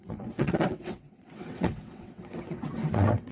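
A few short, dull knocks and thumps at irregular intervals, the loudest near the end.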